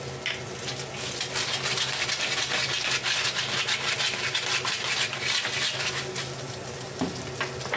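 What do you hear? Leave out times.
Asparagus spears frying in butter in a stainless steel pan, a steady sizzle with scattered sharp clinks of metal tongs against the pan.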